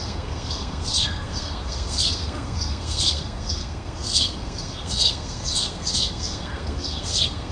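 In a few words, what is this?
bird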